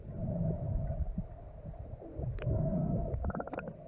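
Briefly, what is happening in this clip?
Muffled underwater sound from a camera held under the surface of a lake while snorkeling: a low rumble of water moving against the housing, with a steady hum in two stretches and short bubbly bursts between them.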